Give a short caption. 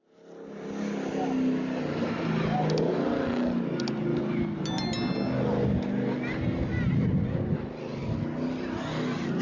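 Radio-controlled monster truck running on gravel.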